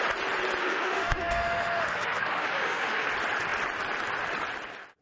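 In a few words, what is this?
audience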